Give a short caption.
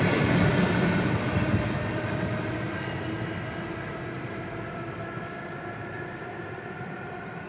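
A train passing and moving away, a steady whine over the rumble of its wheels fading gradually.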